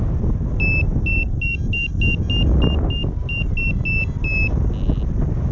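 Paragliding variometer beeping in a quick, steady run of about thirteen short high beeps, roughly three a second, the sign that the glider is climbing in lift. Loud wind rushes over the microphone throughout.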